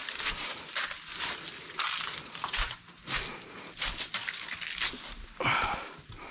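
Footsteps crunching and rustling through dry fallen leaves and loose stones in a dry rocky creek bed, uneven steps about one to two a second.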